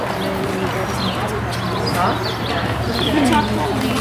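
A horse's hooves stepping on the arena footing at a walk, with people talking in the background.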